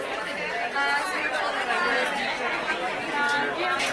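Indistinct chatter of several people talking at once, with no clear words, and a brief click at the start and another near the end.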